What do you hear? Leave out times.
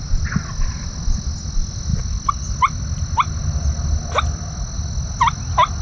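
Wild Osceola turkey gobblers gobbling repeatedly, short sharp calls coming in scattered bursts, some in quick runs of several, over a steady high-pitched hum and a low rumble.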